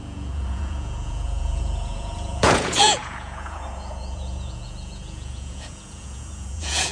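Paintball gun firing: one shot about two and a half seconds in, followed at once by a short pained cry, and a second shot near the end. A low rumbling drone runs underneath.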